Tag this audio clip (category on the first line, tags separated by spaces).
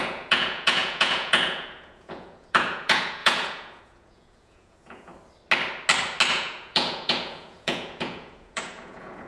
Soundscapes > Urban
hammer martello pietre rocks